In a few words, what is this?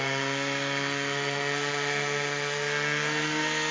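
fire pump engine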